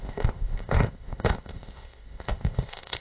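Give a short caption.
Light purple homemade butter slime being stretched, squeezed and poked by hand: a run of irregular sharp pops and clicks.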